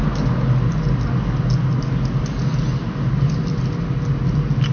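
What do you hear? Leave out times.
Steady low rumble and hum with a faint steady tone, and scattered light ticks and small clicks throughout.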